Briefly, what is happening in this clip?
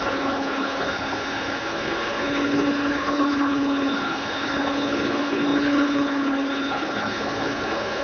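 Hoover Concept One upright vacuum cleaner running on a rug, a steady motor hum and whine that wavers slightly as it is pushed back and forth.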